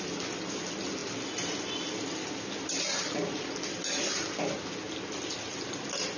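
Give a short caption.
Chicken and tomatoes simmering in a wet masala in a metal wok, a steady sizzle.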